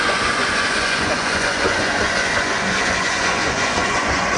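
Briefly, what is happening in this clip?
Steam-hauled passenger train passing: the coaches' wheels clack over the rail joints under a steady hiss of steam.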